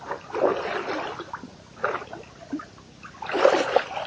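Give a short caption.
Canoe paddle strokes in lake water.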